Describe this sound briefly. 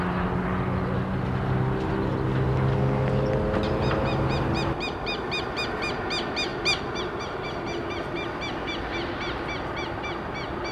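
A diesel freight locomotive runs in the distance.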